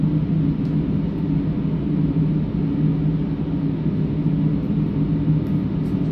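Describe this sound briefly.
Steady low hum of a room ventilation system, with a few faint clicks from the wooden stick and jar as mold rubber is spread.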